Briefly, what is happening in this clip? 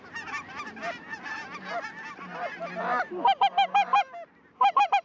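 Canada geese honking: many overlapping calls from a flock overhead.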